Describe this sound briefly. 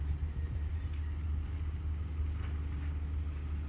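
Steady low rumble, with a few faint crinkles and taps as a plastic-wrapped box spring is pulled from the truck and lifted.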